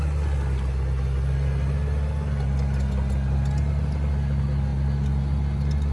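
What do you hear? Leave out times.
Diesel engine of a small crawler bulldozer running steadily with a low, even hum as the machine crawls over dirt.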